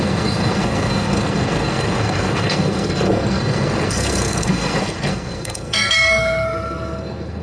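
A perforated iron frying ladle clinks as it works in an iron kadai of frying oil, over a steady low rumble. About six seconds in, metal strikes the pan with a sharp clang that rings for about a second.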